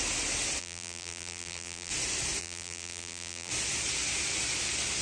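Palm kernels pouring from a loading chute onto the heap in a truck bed: a steady, even hiss of many small kernels landing and sliding.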